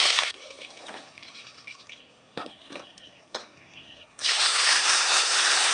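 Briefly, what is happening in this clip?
Hilsa fish heads sizzling in hot oil in a steel wok.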